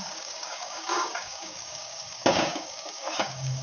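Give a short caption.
Boneless mutton frying in oil in an iron kadai, sizzling steadily as it cooks in its own juices with no water added, with a few brief clatters of the pan or lid.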